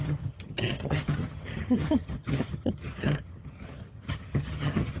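Golden retriever nosing and snuffling through deep snow, making short, irregular breathy sounds.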